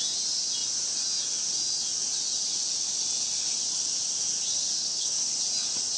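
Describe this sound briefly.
A steady chorus of cicadas: a continuous high-pitched drone with no breaks.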